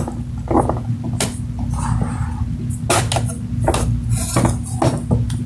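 Small plastic doll parts clicking and tapping as they are handled and fitted together, about a dozen irregular sharp clicks, with a brief soft rustle about one and a half seconds in.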